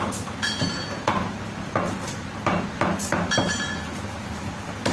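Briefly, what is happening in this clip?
Butcher's heavy knife chopping meat on a block.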